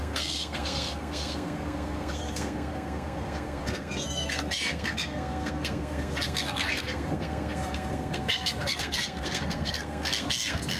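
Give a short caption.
A flock of black-headed gulls calling over and over, many short high cries overlapping, over a steady low drone.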